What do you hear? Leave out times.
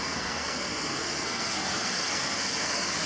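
Mountain waterfall rushing steadily onto rocks.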